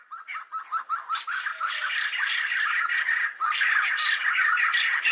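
A group of kalij pheasants calling: a string of short, rapid chirping notes that starts sparse and builds within a couple of seconds into a steady, overlapping chatter.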